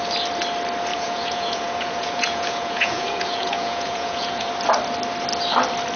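Two husky puppies eating moist food from a metal pan: small wet smacking, chewing and lapping clicks, with three louder smacks in the last two seconds.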